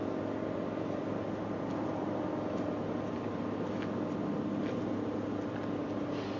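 ACA Super Banshee outdoor warning siren sounding a steady, unchanging tone during its one-minute noon blast.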